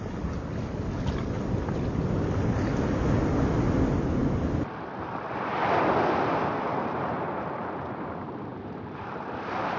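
Ocean surf washing steadily for about five seconds, then, after a cut, two waves swelling and receding about four seconds apart before the sound fades out.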